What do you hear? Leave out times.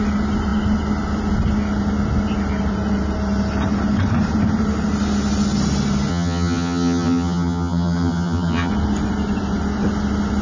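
Heavy diesel engines of a wheeled excavator and a tipper truck running steadily under load, as the excavator's bucket pushes the stuck truck up a sand slope. A few knocks.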